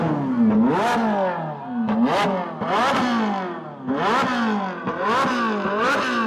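Sports car engine revved hard in repeated throttle blips, about one a second, each rising sharply in pitch and falling back.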